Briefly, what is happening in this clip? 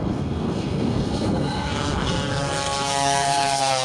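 Propeller engines of radio-controlled model warplanes flying past, their pitch dropping as each one goes by.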